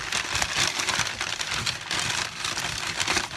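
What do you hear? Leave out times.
Crumpled white packing paper rustling and crinkling as it is pulled out of a cardboard box, a continuous dense crackle.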